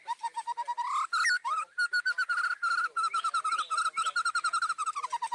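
White-rumped shama (murai batu) singing in full voice. A few quick whistled phrases give way to a long, fast run of repeated notes at one pitch, which drops lower near the end.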